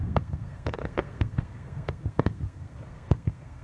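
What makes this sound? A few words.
fireworks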